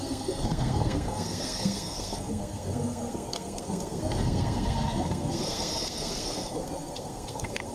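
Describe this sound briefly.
Underwater sound through the camera's housing.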